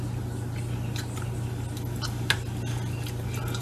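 A person chewing a mouthful of food: faint scattered clicks and soft wet smacks, one sharper click about two and a half seconds in, over a steady low hum.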